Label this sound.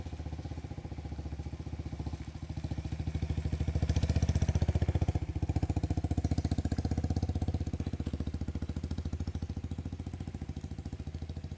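motorcycle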